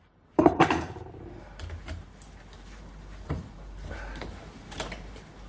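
Metal hand tools clanking, clicking and scraping against a thin tin can clamped in a steel bench vise, as the tin is gripped to be torn off a cast aluminium slug. A sharp double clank comes about half a second in, then scattered clicks and scrapes.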